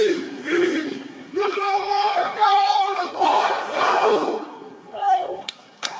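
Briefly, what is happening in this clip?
A group of voices shouting together in a chant: short rising-and-falling shouts.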